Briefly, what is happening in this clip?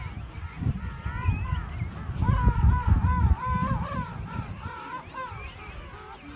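King penguin colony calling.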